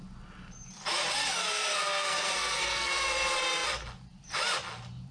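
Cordless drill whining steadily for about three seconds as it spins a length of wire held in pliers, twisting it into lure hook-hanger hardware; its pitch sags slightly as the twist tightens. A second short burst of the drill follows about four and a half seconds in.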